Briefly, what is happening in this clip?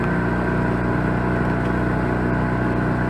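Motorboat engine running steadily at a constant speed, an even drone that does not change pitch.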